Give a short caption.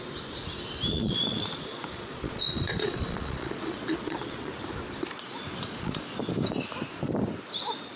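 Birds chirping.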